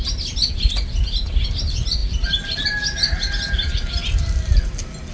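Barn swallow twittering: a fast, continuous run of short, high chirps.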